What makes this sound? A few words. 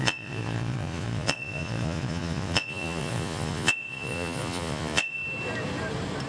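hammer on anvil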